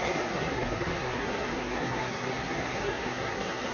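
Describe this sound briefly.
Steady whirring hum of running fans, with a few faint steady tones in it.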